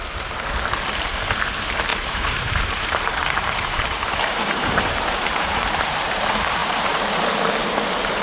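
Mountain bike rolling over a gravel track: a steady crackle of tyres on loose stones with small rattling clicks over a low, shifting rumble.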